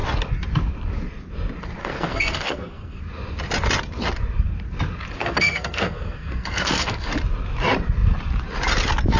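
Rope climbing rig scraping and rubbing against a coconut palm trunk in repeated strokes, about one every one to two seconds, as the climber moves up the tree.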